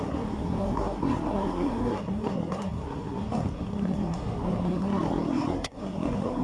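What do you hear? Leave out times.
Kawasaki KX450F's single-cylinder four-stroke dirt bike engine running on a trail ride, its throttle rising and falling, heard from a helmet camera on the rider.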